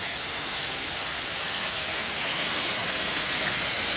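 Heavy hail and rain coming down together in a dense, steady hiss, with no single hailstone impacts standing out.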